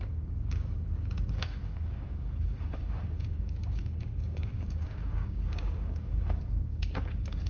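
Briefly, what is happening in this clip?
Scattered light clicks and rustles, the handling noise of eyeglasses being taken off and clothing moving, over a low steady hum.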